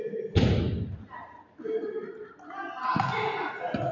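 A loud thud about half a second in, echoing in a large hall, and a second sharper knock about three seconds in, with people's voices between.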